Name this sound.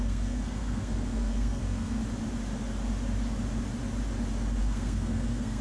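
machine hum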